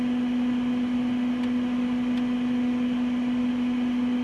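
A steady, even hum with a constant hiss beneath it, and two faint ticks about one and a half and two and a half seconds in.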